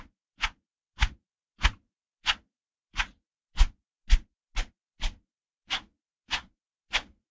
swooshes and swishes
me swinging various objects in front of my microphone to get loud swooshes. recorded at my desk, slightly edited to remove background noise
foley, swish, swoosh, swooshes, weapon, woosh